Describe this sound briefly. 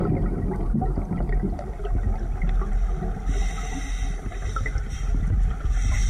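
Scuba diver breathing through a regulator underwater.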